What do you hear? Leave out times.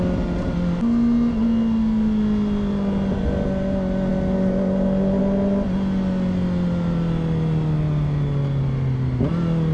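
Kawasaki Ninja ZX-4RR's inline-four engine running under way.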